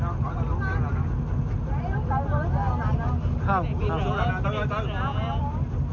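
A boat's engine running with a steady low rumble as the boat moves along the river, with people's voices talking over it.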